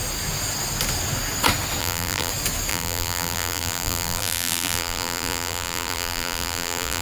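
Insects chirring steadily in two high, even tones, with one sharp click about one and a half seconds in and a short swish near four and a half seconds in.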